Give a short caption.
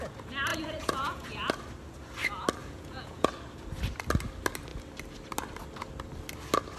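Pickleball rally.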